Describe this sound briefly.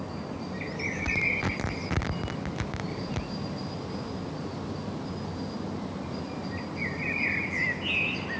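Outdoor background with birds chirping on and off throughout.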